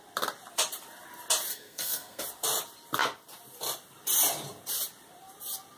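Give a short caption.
Paper rustling and scuffing as a hand sweeps across a colouring-book page and the book is shifted on the desk: a string of irregular rustles and knocks.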